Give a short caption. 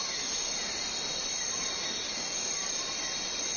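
Night insect chorus: crickets trilling steadily and high-pitched, with a short falling chirp repeating at an even pace beneath them.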